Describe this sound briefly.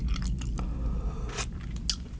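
Close-miked eating of spicy buckwheat cold noodles: several short loud slurps of noodles and broth, with wet chewing between them.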